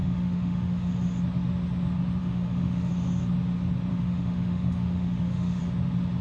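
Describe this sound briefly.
A steady low machine hum at one pitch, like a motor or fan running.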